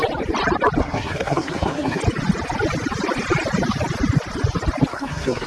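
Wind buffeting hard on the rider's camera microphone while a BMW F800GS motorcycle is ridden along a street, with the bike's engine running underneath.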